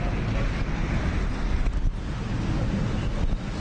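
Microphone handling noise: an uneven, loud rumbling and rustling as a clip-on microphone is fitted to clothing, over faint background voices.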